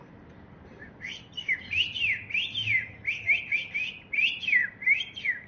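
Rose-ringed parakeet calling: a rapid run of high-pitched notes, each rising and falling in pitch, starting about half a second in and lasting some four and a half seconds.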